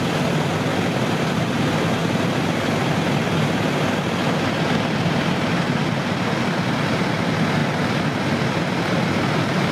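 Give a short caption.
Helicopter in flight heard from inside its cabin: the rotor and engine running loud and steady, with no change in pitch or level.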